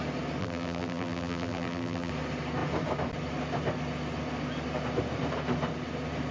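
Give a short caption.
Compressed air hissing from an air gun blown at a wheel hub in two short blasts.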